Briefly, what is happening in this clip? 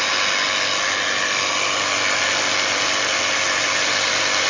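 Electric power tool mounted under a work table running steadily.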